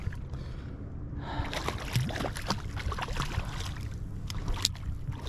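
Hooked jack crevalle thrashing at the surface, with scattered sharp water splashes over a steady low noise.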